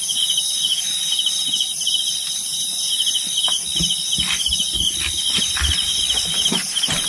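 Insects chirping steadily in high-pitched pulsed trains, with a steady higher-pitched buzz above them. A few faint soft knocks sound through it.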